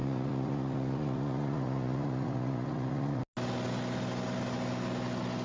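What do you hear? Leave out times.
Steady engine-and-propeller drone of a Cirrus single-engine piston airplane in cruise, heard inside the cockpit.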